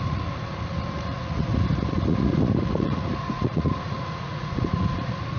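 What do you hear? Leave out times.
A 2009 Dodge Ram 5500 bucket truck's 6.7 L turbo-diesel running, with a steady whine that steps up in pitch and back down several times.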